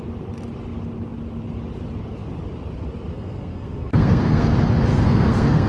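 Steady outdoor background rumble with a faint low hum. About three and a half seconds in, it steps abruptly louder where the recording switches from the phone's microphone to a DSLR's external microphone.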